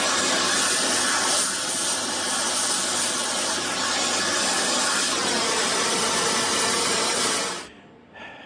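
Oxy-acetylene gas torch flame hissing steadily as it heats a steel tube held in a vise. The hiss stops abruptly about seven and a half seconds in, leaving faint room tone.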